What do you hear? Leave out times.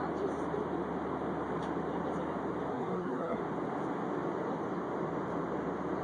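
Steady cabin noise of an airliner in flight: an even rush of air and engine noise heard from inside the passenger cabin.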